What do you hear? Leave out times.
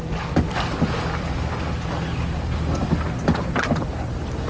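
A sailboat under way with its engine running as a steady low hum.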